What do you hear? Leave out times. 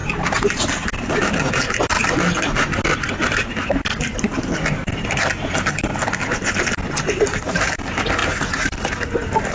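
Chewing and mouth smacking from a person eating rice and curry by hand, mixed with the wet squish of fingers kneading rice on a plate: a steady run of small, faint clicks.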